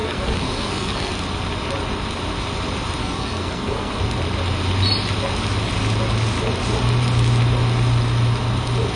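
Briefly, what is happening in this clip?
Stir-fry simmering and sizzling in a wok of sauce, a steady crackling hiss with bubbling.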